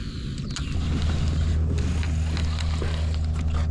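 Electric kayak motor starting about a second in, just after a sharp click, then running with a steady low hum. A few light ticks and knocks sound over it.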